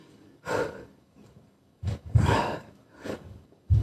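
A man breathing hard and exhaling with strain while bench-pressing a 40 kg barbell, four short forced breaths with the loudest about two seconds in. He is straining through the last reps of a hundred, his muscles fatigued.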